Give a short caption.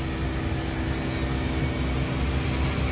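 Diesel engine of a BS6 coach bus running steadily under way, heard from the driver's cab as a low drone, with a vehicle horn honking.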